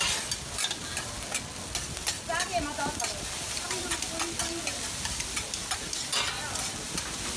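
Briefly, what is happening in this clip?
Egg fried rice sizzling on a large flat griddle as a metal spatula stirs, scrapes and spreads it, with frequent sharp scrapes and clicks of metal on the cooking surface.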